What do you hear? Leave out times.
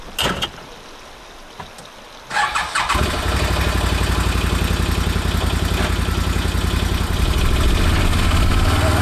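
A sharp click as the UTV door shuts.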